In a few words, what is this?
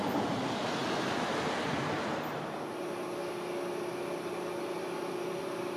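funicular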